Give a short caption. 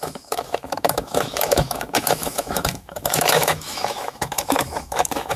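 Irregular clicks, knocks and rattles of plastic and metal as a car steering wheel is worked off its column and its wiring connectors are fed out through it.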